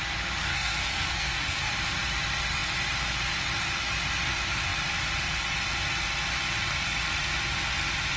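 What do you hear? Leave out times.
Steady hiss of a mechanized TIG welding arc burning at constant current with no pulsing, with a faint steady hum under it.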